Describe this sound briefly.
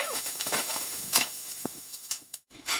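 Cutlery and plates clinking on a table: a string of sharp clinks and knocks.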